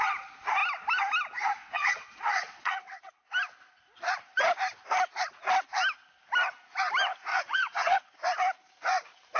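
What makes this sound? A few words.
dog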